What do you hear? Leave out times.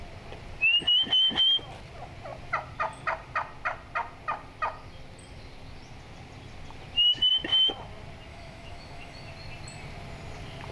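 Wild turkey hen giving her assembly call.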